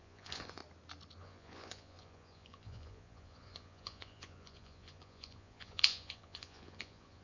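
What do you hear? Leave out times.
Pliers gripping, twisting and scraping at the metal cap of a dry cell battery to pull out its carbon rod: faint scattered clicks and small crunches.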